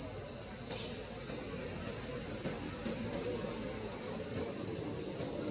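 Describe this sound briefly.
Steady drone of insects, one unbroken high-pitched tone, over a low background rumble.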